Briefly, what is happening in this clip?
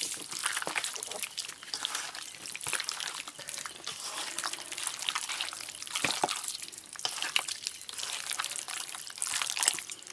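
A hand squelching and kneading raw chicken pieces in a wet marinade of egg, flour and spice paste in a steel bowl: continuous irregular wet squishing and smacking, with small clicks of the meat and fingers against the bowl.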